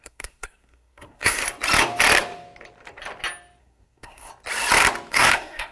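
Cordless power tool with an 18 mm socket running bumper bolts down, in two short buzzing runs about three seconds apart, with a few light clicks of the socket on the bolt before the first.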